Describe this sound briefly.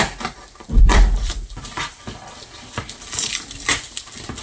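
Hacking and tearing at heavily taped plastic and cardboard packaging with a blunt knife.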